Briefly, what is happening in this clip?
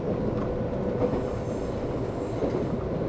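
Nankai 30000 series electric train running on curving mountain track, heard from inside the driver's cab: a steady rumble of wheels on rail with a running hum, and short high wheel squeals several times on the curves.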